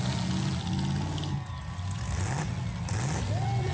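Several destruction derby cars' engines running and revving at once, their pitches rising and falling, with two short bursts of noise a little past halfway.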